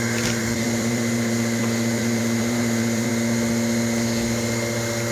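A steady electrical hum with several evenly spaced tones, unchanging in level throughout.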